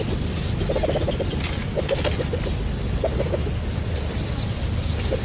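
Short runs of low clucking calls, about four of them in the first half, with a few faint ticks.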